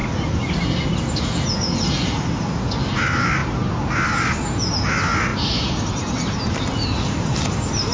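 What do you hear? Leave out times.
Birds calling outdoors: short high chirps recurring throughout.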